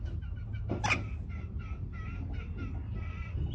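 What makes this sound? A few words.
chicken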